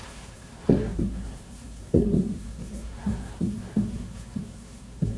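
Whiteboard marker writing on a whiteboard: a run of short, sharp strokes and taps, some with a faint squeak.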